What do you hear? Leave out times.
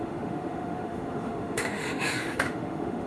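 A long metal spoon scraping and clinking in a small stainless steel pot as chile verde sauce is scooped out.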